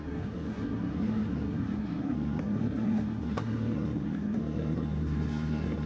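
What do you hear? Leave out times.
Small motorboat's engine running steadily under way.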